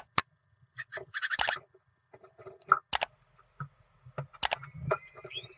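A run of sharp, irregular clicks with short scratchy, rapidly pulsing rustles between them, and a faint thin whistle near the end.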